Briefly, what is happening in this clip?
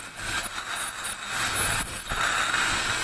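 Ultrasonic dental scaler working tartar off the teeth: a steady high-pitched whine with uneven buzzing and scraping as the vibrating tip moves over the tooth surface.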